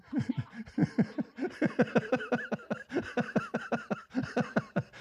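Laughter, a steady run of quick ha-ha pulses lasting about five seconds, in answer to a joke.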